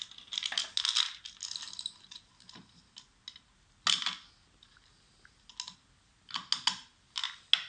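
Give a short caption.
Handfuls of wet corn kernels clattering as they are scooped from a glass bowl and dropped into the measuring cup of a Farmex MT-PRO grain moisture meter, filling it for a moisture test.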